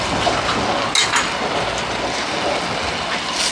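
Mushrooms simmering in their soaking liquid in a cast iron skillet over a wood-fired rocket stove, a steady bubbling hiss. Two sharp clicks about a second in.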